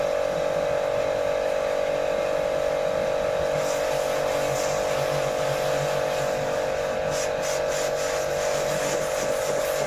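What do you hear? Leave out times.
Car-wash pressure washer's electric motor and pump running with a steady hum.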